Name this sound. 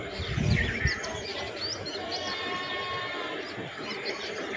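bird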